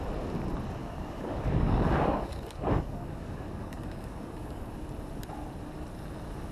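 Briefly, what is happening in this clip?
Wind buffeting an action camera's microphone while a mountain bike rolls down a dirt fire road, with steady tyre rumble and scattered clicks and knocks from the bike over bumps.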